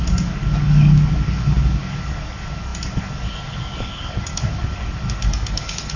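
Computer mouse button clicks, a few single or paired clicks and then a quick run of clicks near the end, over a low steady hum.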